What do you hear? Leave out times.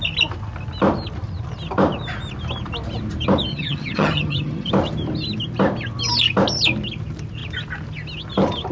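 A brood of Muscovy ducklings peeping constantly in high, quick calls while feeding.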